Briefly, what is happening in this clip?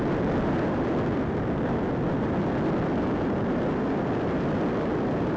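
Wind buffeting the microphone of a camera on a moving bicycle.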